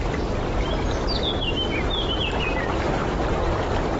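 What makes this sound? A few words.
bird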